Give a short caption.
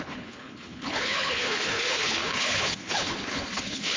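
Tent door zipper being pulled open: a few short rasps.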